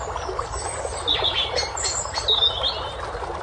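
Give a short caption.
Hummingbirds chittering.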